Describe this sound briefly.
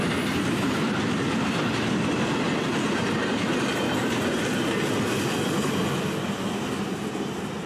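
Double-stack intermodal freight cars rolling past close by: a loud, steady rumble and clatter of steel wheels on the rails.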